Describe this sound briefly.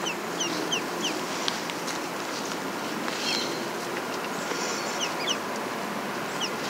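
Two-day-old Cayuga ducklings peeping.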